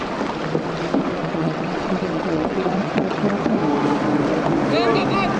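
Steady outdoor hiss with indistinct voices rising through it, and one voice calling out more clearly near the end.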